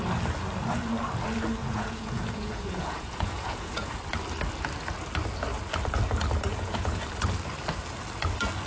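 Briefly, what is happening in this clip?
Tomatoes in annatto oil sizzling and bubbling in a frying pan while chopsticks stir them.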